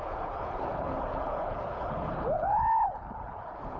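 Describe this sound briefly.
Water rushing and a raft rumbling down an enclosed tube waterslide.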